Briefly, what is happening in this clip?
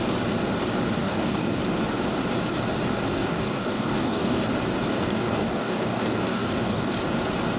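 Steady in-flight cabin noise of a Cessna P210 Silver Eagle turboprop: engine, propeller and airflow heard as one even rush with no change in power.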